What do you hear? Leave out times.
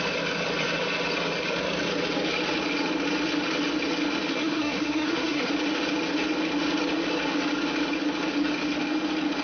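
Portable electric dry-mill grinder running steadily, grinding dry cracked corn fed from its stainless steel hopper.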